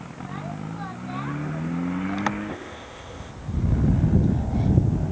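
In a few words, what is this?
vehicle, wind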